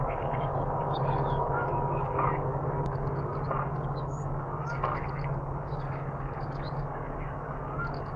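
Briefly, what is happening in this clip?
Birds calling.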